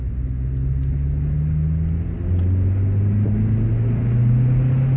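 1997 Mitsubishi Mirage's four-cylinder engine and exhaust heard from inside the cabin while driving under power. About two seconds in, the sound dips briefly and drops in pitch, as with a manual gear change, then climbs slowly again.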